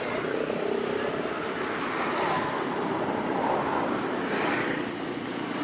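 Steady motor-vehicle noise, like passing traffic, growing a little louder through the middle and easing near the end.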